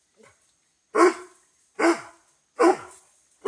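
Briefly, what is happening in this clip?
A dog barking.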